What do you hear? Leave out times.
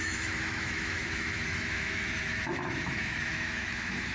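Sliding-table panel saw running with a steady whine.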